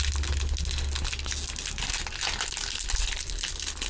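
Plastic foil wrapper of a baseball card pack crinkling as it is handled, a dense run of small irregular crackles over a steady low hum.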